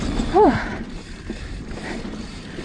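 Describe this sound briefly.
Mountain bike rolling fast down a dirt flow trail: tyre roar with the chain and frame rattling over bumps and wind on the microphone.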